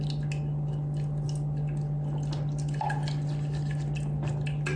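Silicone pastry brush stirring egg yolk and yogurt in a small stainless steel saucepan: quick wet clicks and scrapes, with one sharper tap on the metal pan about three seconds in that rings briefly. A steady low hum runs underneath.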